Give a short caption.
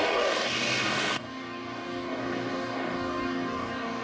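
A 1952 Ford Customline hearse skids round a corner, its engine running hard over loud tyre and road noise.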